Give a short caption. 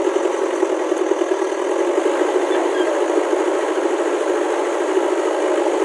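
JCB 3DX backhoe loader's diesel engine running steadily while the backhoe arm digs and loads mud.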